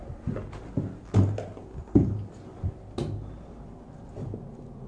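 Footsteps climbing a debris-strewn carpeted staircase: a run of irregular dull thumps, ending with a sharper knock a little after three seconds in.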